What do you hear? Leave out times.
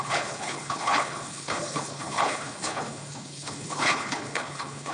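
Chopped onion, ginger and green chilli sizzling in hot oil in a metal pan while a stainless steel ladle stirs them, its scraping giving frequent sharp clinks against the pan.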